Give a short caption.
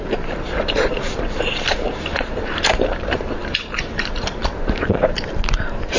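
Close-miked eating: biting and chewing skewered seafood dripping with spicy chili oil, with many sharp crunchy clicks.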